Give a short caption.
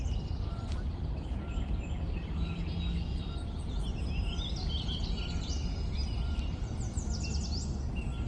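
Several songbirds singing in repeated short phrases and quick trills, over a steady low outdoor rumble.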